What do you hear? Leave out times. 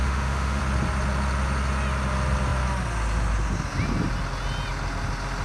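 Diesel engine of a hook-lift truck running while its hydraulic arm pulls a loaded deck up onto the truck.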